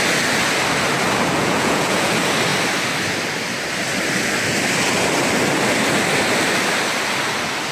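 Small waves breaking and washing up a sandy beach, the surf swelling twice, loudest near the start and again about five and a half seconds in.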